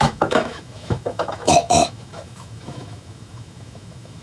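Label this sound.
human voice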